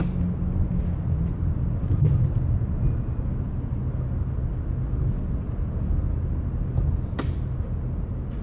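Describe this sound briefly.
Steady low room hum.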